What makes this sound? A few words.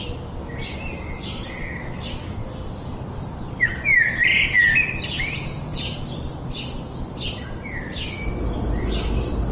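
songbird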